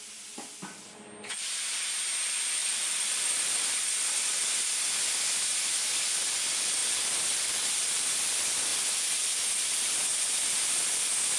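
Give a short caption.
Oxford CUTmaker 551 air plasma cutter cutting through a 35 mm thick steel block, beyond its rated 31 mm capacity.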